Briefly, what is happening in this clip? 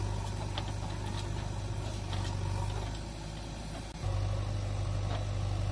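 Diesel engines running steadily: a JCB backhoe loader working its digging arm, with a Swaraj 744 FE tractor idling.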